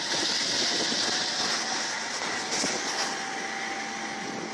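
Road and wind noise from inside a moving ambulance, a steady rushing hiss, with one sharp knock about two and a half seconds in.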